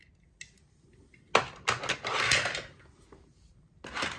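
Light clicks and clatter of small hard objects, with two short rustling stretches: the first, about one and a half seconds in, lasts over a second; the second is near the end.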